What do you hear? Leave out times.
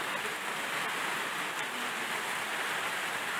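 A steady, loud rushing noise with no distinct pitch, even throughout, of the kind made by rain or running water.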